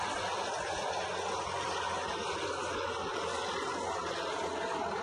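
New Holland 3630 tractor's three-cylinder diesel engine running steadily under heavy load while pulling a plough deep through the soil.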